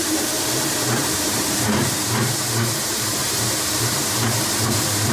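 Four-head power-drive floor sander running on a timber floor with 60-grit Norton Red Heat ceramic discs, grinding off the old coating. A steady hiss, with a low hum that swells and fades about twice a second.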